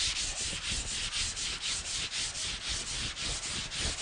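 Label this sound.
sanding block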